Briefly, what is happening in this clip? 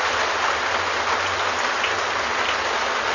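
Steady rain falling on a perspex shed roof: a dense, even patter with individual drops ticking sharply through it.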